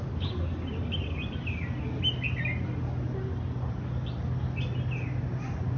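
Small birds chirping in short, scattered calls, a few falling in pitch and coming in quick little runs, over a steady low background hum.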